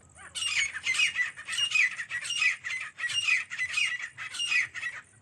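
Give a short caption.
Grey francolins (teetar) calling.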